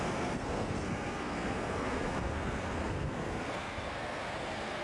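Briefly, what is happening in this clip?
Steady rushing noise.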